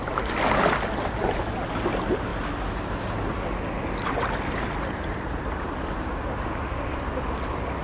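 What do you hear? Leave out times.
Kayak paddling on a river: paddle splashes and water moving along the hull over a steady low rumble.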